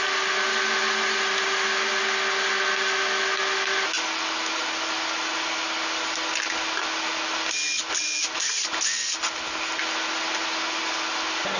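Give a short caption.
Screws being driven through rubber feet into a wooden speaker cabinet with a small powered driver, in short whirring bursts with rapid clicking runs between them.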